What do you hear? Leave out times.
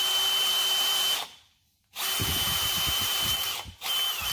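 Cordless drill boring a hole through a metal bracket clamped in a bench vise.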